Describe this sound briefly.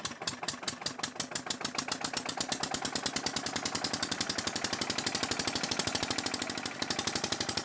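Single-cylinder stationary diesel engine with a heavy flywheel firing up to drive a tubewell pump.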